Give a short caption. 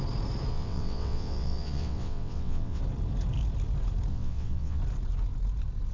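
A car on the move: a steady low rumble of engine and road noise.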